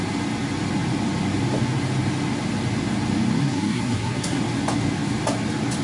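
Knife slicing raw lamb chops on a plastic cutting board, with about four sharp clicks in the second half as the blade meets the board. A steady low mechanical hum runs underneath.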